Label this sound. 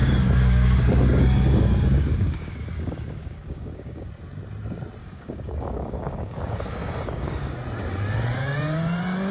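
motorcycle engine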